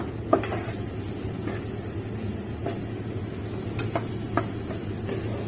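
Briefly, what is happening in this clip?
A spatula stirring and scraping cauliflower and egg thoran in a non-stick pan over a steady low frying sizzle, with several sharp taps of the spatula against the pan.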